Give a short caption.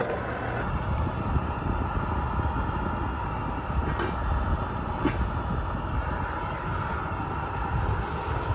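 Wind buffeting the microphone over the steady rush of a portable gas camp stove burning under a pan of vegetables, with a few light knocks of handling on the picnic table.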